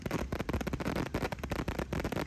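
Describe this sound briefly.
Fireworks barrage.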